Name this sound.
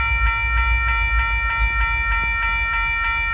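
train horn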